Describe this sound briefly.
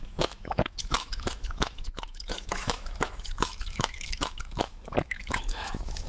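Ice being bitten and chewed close to the microphone.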